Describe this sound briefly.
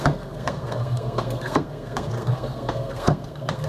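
Homemade washing machine running: a blue plastic drum turned by a salvaged washing-machine motor, with soapy water and a blanket sloshing inside. A steady low motor hum runs under irregular knocks and splashes.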